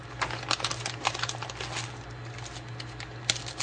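Clear plastic parts bag crinkling as it is handled, with irregular light clicks of small metal hose fittings being picked up and set down on a workbench, over a steady low hum.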